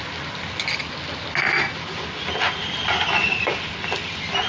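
A cooking spoon stirring chopped onions and garlic paste frying in oil in a pan: one sharp clink of the spoon against the pan about one and a half seconds in, then several scraping strokes across the pan, with a faint sizzle underneath.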